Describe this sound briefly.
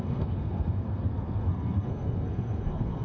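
Siemens Combino trams running on street track: a steady rumble of wheels and running gear with a thin high squeal from the rails.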